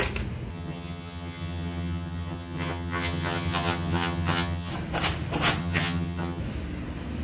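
A cat raking grey granular litter with its front paws in a plastic litter box, burying its waste: a run of quick scratchy scrapes, a couple at the start and a cluster of them between about two and a half and six seconds in.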